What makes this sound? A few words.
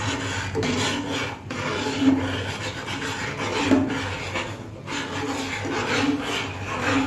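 spatula scraping pan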